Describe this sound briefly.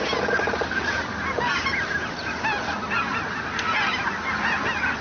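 A large flock of snow geese with Ross's geese calling nonstop, a dense chorus of many short overlapping calls with no break.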